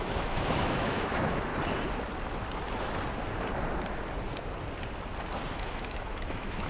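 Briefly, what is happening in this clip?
Surf washing and splashing over jetty rocks, rising and falling with each wave, with wind buffeting the microphone.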